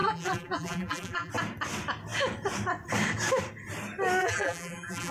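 A person laughing in quick, short chuckles, several a second.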